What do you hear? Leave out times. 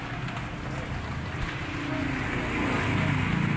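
Steady rain falling, an even hiss, over a low steady hum.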